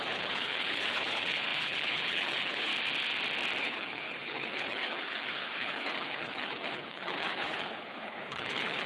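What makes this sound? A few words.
firecrackers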